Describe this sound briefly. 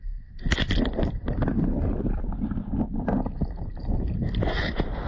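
Muffled underwater sound picked up by a diver's action camera: a low rumble with scattered clicks over a faint steady high tone.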